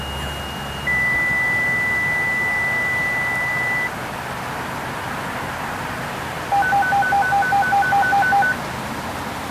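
Signalling tones through a small speaker: a brief faint high tone, then a steady high beep held about three seconds, and after a pause a rapid string of about ten identical dual-tone (DTMF) beeps, about five a second, of the kind used to trigger a siren by radio.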